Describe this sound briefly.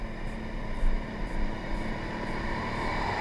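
Wind rumbling over a camera mounted on a moving bicycle, with traffic engines on the road.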